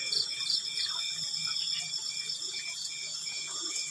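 Crickets chirping: a regular high chirp repeating about three times a second over a steady, higher trill of other insects.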